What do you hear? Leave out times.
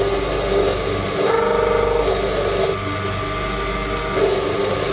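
Proxxon PD 250/e mini lathe running with a steady motor hum while a boring bar cuts inside a spinning chromoly steel part.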